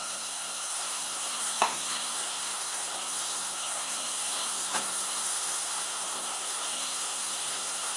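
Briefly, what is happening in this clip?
Steam hissing from the open cylinder drain cocks of NER Class J72 0-6-0T tank engine No. 69023 as it moves slowly through the yard.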